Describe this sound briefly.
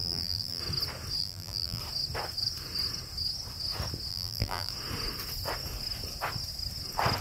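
Insects chirring steadily in the surrounding grass, a faint high pulsing drone, with scattered soft knocks beneath it.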